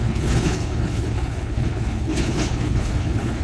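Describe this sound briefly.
City bus under way: a steady low engine drone with road rumble, and a few faint clicks or rattles.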